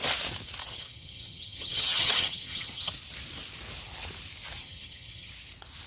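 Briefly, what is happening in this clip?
Dry leaf litter rustling as hands and a knife disturb it while a mushroom is picked.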